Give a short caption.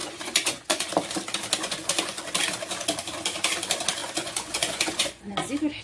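Wire whisk beating eggs, sugar and oil in a mixing bowl.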